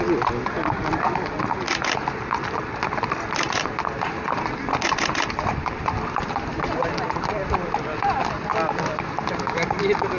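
Hooves of thoroughbred racehorses walking on a paved path, a steady clip-clop of steps, with voices murmuring in the background. A few quick bursts of sharp clicks stand out about one and a half, three and a half and four and a half seconds in.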